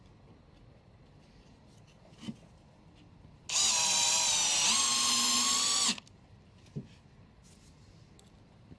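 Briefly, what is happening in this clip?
Cordless drill-driver driving wood screws into plywood.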